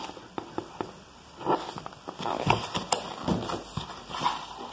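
Paper pages of a picture book rustling as the book is turned and handled close to the microphone, with a few light taps and knocks scattered through.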